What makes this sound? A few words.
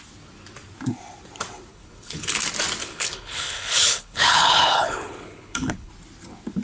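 packaging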